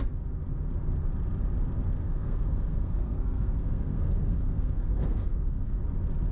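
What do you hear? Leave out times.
Inside the cabin of a Perodua Myvi 1.5 driving at steady road speed: a constant low rumble of engine and tyre noise.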